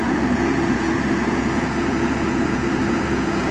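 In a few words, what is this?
excavator engine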